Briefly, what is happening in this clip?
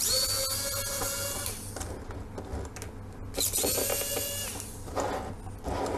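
Wowstick 1F+ electric precision screwdriver driving small screws.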